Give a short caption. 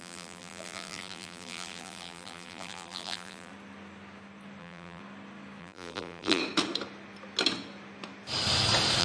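Cooking sounds: pots and utensils clinking over a faint steady hum.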